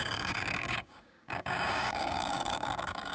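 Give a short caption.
A pointed tool scratching lines into a piece of slate: a harsh scraping in strokes.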